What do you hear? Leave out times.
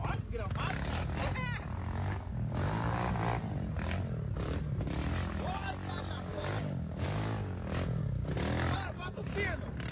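Steady engine and road rumble of a vehicle climbing a rutted dirt trail, heard from its open back, with a dirt bike's engine running close behind. Voices call out now and then over it.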